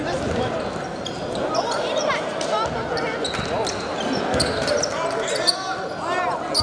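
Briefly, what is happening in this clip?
Basketballs bouncing on a hardwood gym floor over steady spectator chatter, echoing in a large gym.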